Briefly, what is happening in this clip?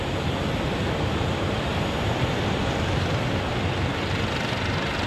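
Jet airliner engines running with a steady loud roar.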